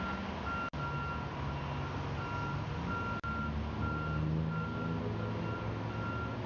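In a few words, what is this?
reversing alarm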